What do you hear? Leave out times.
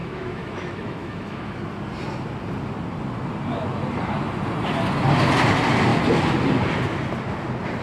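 Steady road traffic noise.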